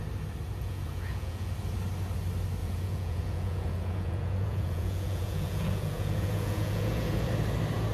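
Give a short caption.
Diesel engines of a skid-steer loader and a backhoe loader running steadily while they clear snow, the sound shifting in level at a few abrupt cuts.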